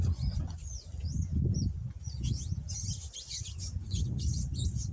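Birds chirping in the bush, short curving calls at first, then a quick run of high twittering past the middle. Under them is low, uneven rustling and crunching as people move through dry brush.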